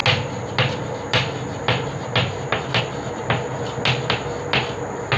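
Chalk tapping on a blackboard while writing letters: a series of short, sharp clicks, about two a second, as each stroke meets the board.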